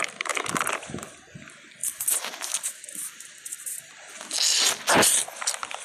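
Close handling noise of dry straw rustling and crunching, with plastic toys and tub being moved: irregular crackles, and two louder rubbing bursts about four to five seconds in.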